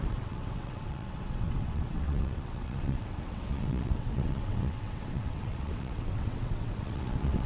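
Low, steady engine rumble from farm machinery, with wind buffeting the microphone and a faint steady whine above it.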